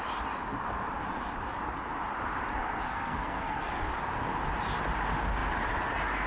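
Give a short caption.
Road traffic on a busy main road: cars passing by, with a steady wash of tyre and engine noise.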